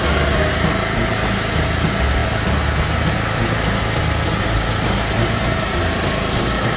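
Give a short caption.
Small portable generator engine running steadily inside a home-built aluminium enclosure, pretty quiet.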